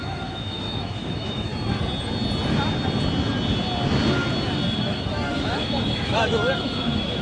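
Busy city street ambience: a steady low rumble of traffic and crowd noise, with scattered voices of passers-by and a short exclamation near the end.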